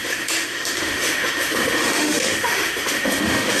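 Long metal spoon stirring thick puréed mustard-greens saag in a pressure-cooker pot, a steady low scraping with a few sharp clicks of metal on the pot.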